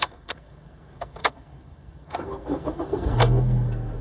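A few sharp clicks and knocks, then the Honda Amaze petrol engine cranks briefly and catches quickly, about three seconds in, settling into a steady idle; the freshly serviced engine starts promptly.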